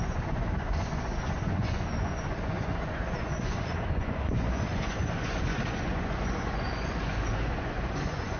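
Steady rumble of road and engine noise from a vehicle driving on a wet road, with a bus passing close alongside. There is a single thump about four and a half seconds in.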